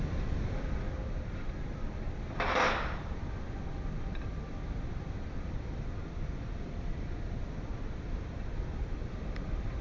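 Steady low rumble with faint small clicks of tool work in an engine bay, broken by a short loud swish about two and a half seconds in and another at the end, where the picture cuts to a title card.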